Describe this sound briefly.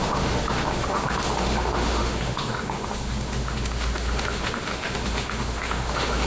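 Thick chicken curry gravy boiling in an open pot: a continuous stream of small bubbling pops and plops over a steady low hum.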